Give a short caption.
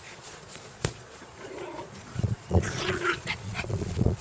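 A dog scratching itself behind the ear with a hind leg.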